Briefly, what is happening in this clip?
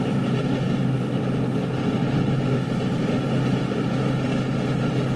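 Volvo BM S830 combine harvester working in barley: its engine and threshing machinery running steadily, a loud even drone.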